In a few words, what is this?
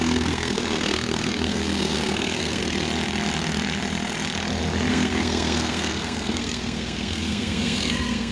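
race car engine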